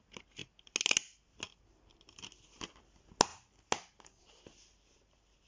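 Plastic DVD case being handled: a string of sharp plastic clicks, with a short rattle about half a second in and the loudest clicks in the middle, as the disc is pressed onto its hub and the case is snapped shut.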